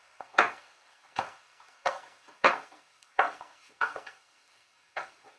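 Sailing winch drum turned by hand, its ratchet pawls giving sharp metallic clicks, about ten of them at uneven spacing.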